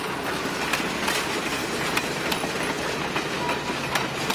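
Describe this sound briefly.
Passenger train coaches rolling past at speed, their wheels clicking over the rail joints in a steady clickety-clack.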